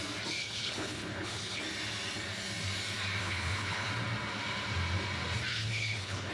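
Water jet from a hose nozzle spraying into a motorcycle fuel tank through its filler opening, a loud steady rushing hiss. A low steady hum joins it about three seconds in.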